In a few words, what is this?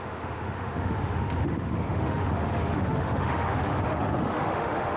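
wind noise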